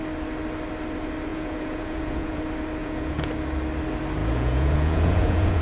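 Car engine and road noise, the engine note rising from about halfway through as the car speeds up, getting louder toward the end.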